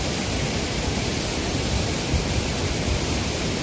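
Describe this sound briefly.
Waterfall: water sheeting over a flat rock ledge and cascading down, a steady rushing hiss.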